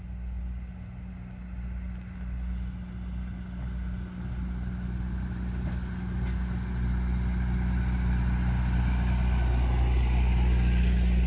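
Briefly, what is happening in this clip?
EMD GP38 diesel-electric locomotive going by with a track-inspection car in tow.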